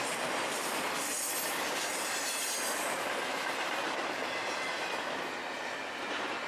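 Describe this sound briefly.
Double-stack intermodal freight cars rolling past at speed: steady wheel-on-rail rumble and clatter with a few brief high-pitched wheel squeals.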